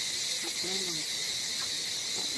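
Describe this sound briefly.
Steady, shrill chorus of insects droning without a break, with faint snatches of voices now and then in the background.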